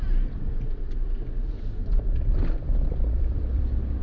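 Minibus driving on a country road, heard from inside the cab: a steady deep engine and road rumble with tyre noise, growing louder in the second half.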